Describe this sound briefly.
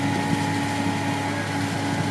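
Seagrave Aerialscope tower ladder's diesel engine and fire pump running steadily at pumping speed, a constant drone with a thin steady whine above it, as the pump supplies the master stream at the ladder tip.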